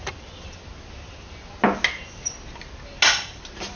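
A few sharp clicks and knocks of small hardware being handled on a miniSpinner electric spinning wheel as its brake band is put on. There is a loud knock and click just under two seconds in, and the loudest, a sharp clack with a brief ring, a little after three seconds.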